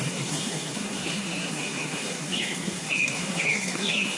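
Birds calling: a series of short whistled notes, some falling in pitch and one held longer, over faint steady background noise.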